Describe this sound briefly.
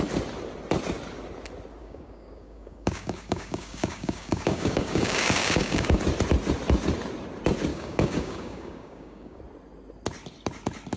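268-shot consumer firework cake firing in rapid succession: quick launch thumps and bursting breaks, one shot after another.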